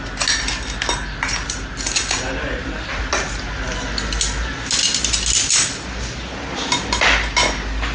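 Kitchen utensils clinking and scraping against plates and dishes while food is served, a run of scattered sharp clicks with the loudest about seven seconds in.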